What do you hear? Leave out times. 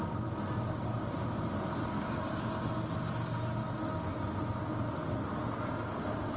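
Diesel freight train passing: the locomotive's engine drones with a steady low hum as the train rolls by, with a few faint ticks.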